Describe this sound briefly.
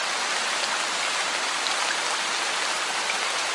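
Heavy rain falling steadily: a dense, even hiss with scattered sharper drop hits.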